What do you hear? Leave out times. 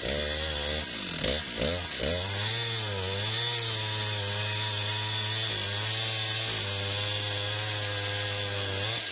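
Husqvarna 395XP two-stroke chainsaw running hard as it cuts into a teak trunk near the ground. Its engine pitch sags and recovers again and again as the chain loads up in the wood.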